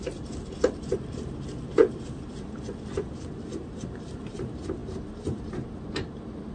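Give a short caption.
Small scattered clicks and taps of a screwdriver backing out the screws that hold the fuser roller unit in a laser printer's metal frame.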